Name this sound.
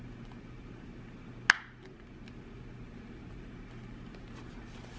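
sunglasses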